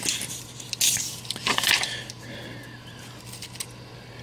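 Pages of a comic book being handled and turned: soft paper rustles and crinkles, the loudest just under two seconds in, over a steady low hum.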